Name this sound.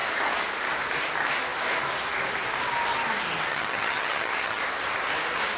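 audience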